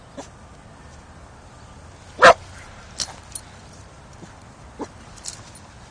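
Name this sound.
dog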